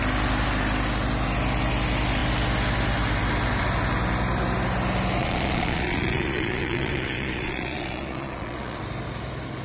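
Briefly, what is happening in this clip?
Two Massey Ferguson tractors, a 241 DI and a 245 DI, with three-cylinder diesel engines, running hard under heavy load as they pull a trolley of about 100 quintals of sand up a sandy bank. The engine note is steady.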